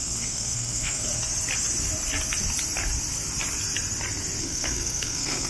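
Cicadas droning steadily in a high-pitched, unbroken buzz, with faint scattered clicks and a low rumble underneath.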